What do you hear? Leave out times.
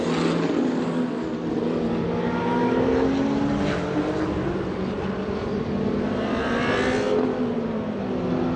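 Cosworth DFV V8 race engine of a 1975 Ligier JS2 accelerating hard through the gears.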